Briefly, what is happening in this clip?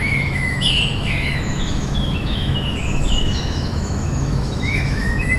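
Birds chirping in the background.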